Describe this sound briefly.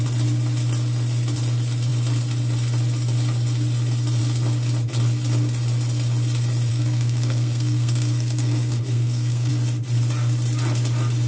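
Electric arc welding: a continuous crackling hiss over a steady low hum.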